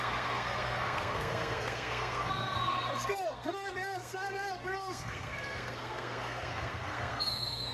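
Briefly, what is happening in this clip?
Busy volleyball gym: a babble of players' and spectators' voices with occasional shouts, volleyballs being struck and bouncing on the court floor, over a steady low hum, all echoing in the large hall.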